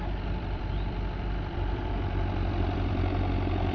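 Diesel tractor engines running under strain while pulling a tractor stuck in deep mud; the engine note grows louder and fuller about two seconds in.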